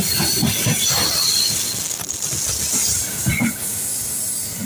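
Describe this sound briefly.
Freight train's open-top wagons rolling past at speed: their wheels clatter over the rail joints in repeated knocks under a rushing hiss, with brief high wheel squeals.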